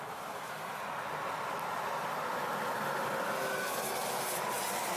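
A vehicle passing on the road outside: a steady hiss of tyre and road noise swells to a peak about four seconds in with a faint whine, then begins to fade.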